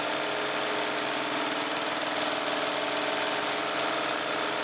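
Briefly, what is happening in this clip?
Brother overlock machine (serger) running steadily as it stitches a seam in printed fabric.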